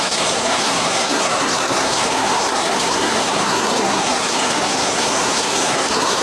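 Hummingbirds giving rapid, faint high-pitched chipping calls while mobbing a perched hawk, with a thin high whistle held for about a second near the end.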